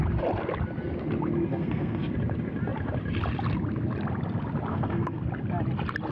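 Wind buffeting the microphone in a steady low rumble, with a few faint clicks on top.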